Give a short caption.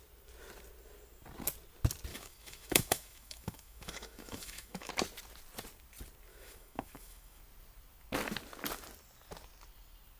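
Footsteps crunching over the stones, gravel and dry leaves of a dry streambed.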